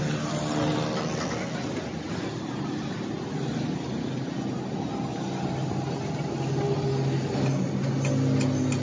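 An engine running steadily with a low hum that grows a little louder near the end.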